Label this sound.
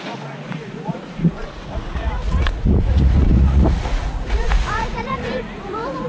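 wind noise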